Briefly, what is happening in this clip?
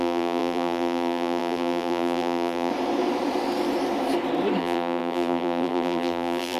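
Electric welding arc crackling as a steel body pillar is welded, over a steady droning hum.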